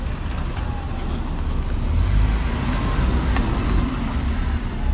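Cars moving slowly on a road close by: a steady vehicle noise of engine and road sound with a heavy low rumble, and no speech.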